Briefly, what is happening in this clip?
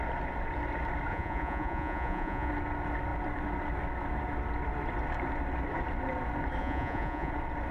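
Steady mechanical hum heard underwater in an aquarium tank, from the tank's pumps and filtration, holding several constant tones over a low rumble.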